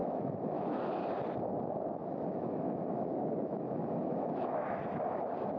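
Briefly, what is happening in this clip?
Riding noise from a Honda CBR250R at speed: a steady rush of wind over the microphone, with a few brief sharper sounds on top.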